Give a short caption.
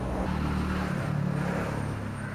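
A motor vehicle passes.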